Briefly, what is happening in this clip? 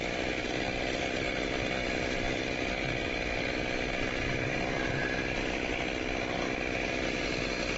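Two-stroke chainsaw running steadily at idle.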